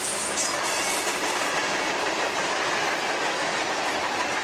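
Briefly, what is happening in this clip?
Freight train cars, mostly tank cars, rolling past close by: a steady loud rumble and clatter of steel wheels on the rails.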